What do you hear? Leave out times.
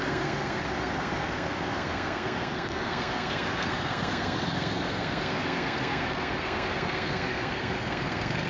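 Street traffic with motor scooters riding past.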